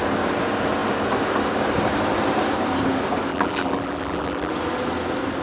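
Heavy diesel earthmoving machines running at work, a Caterpillar 390D excavator and 773D dump trucks: a steady, dense engine noise with held tones that shift slightly, and one sharp clank about three and a half seconds in.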